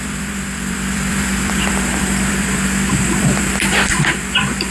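Steady low hum and faint hiss of background room tone, with a few faint clicks about four seconds in.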